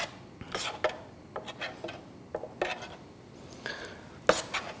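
Scattered light clinks and soft taps of a spoon against stainless steel trays and a bowl, with the soft drop of batter-coated tofu pieces into dry flour-and-panko breading.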